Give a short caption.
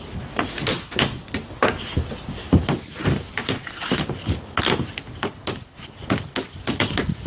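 Ball hockey play.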